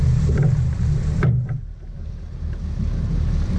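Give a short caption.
Sport-fishing boat's engine running steadily with a low, pulsing rumble under the hiss of water and wind along the hull.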